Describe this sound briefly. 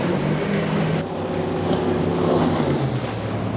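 A bank of large outboard motors on a speedboat running at high speed, a steady engine drone over the rush of hull spray.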